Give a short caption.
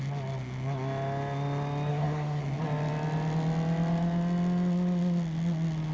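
Onboard sound of a Formula 2000 open-wheel race car's engine at high revs, its pitch climbing through the gears with a sudden drop at each upshift.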